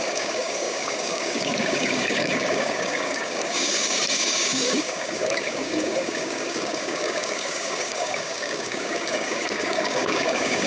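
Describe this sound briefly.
A scuba diver breathing through a regulator, heard through an underwater camera housing.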